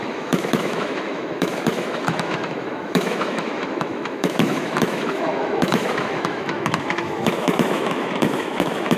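Aerial fireworks going off: an irregular string of sharp bangs, about two a second and coming faster in the second half, over a continuous hiss.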